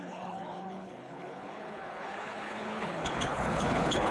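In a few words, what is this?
rally car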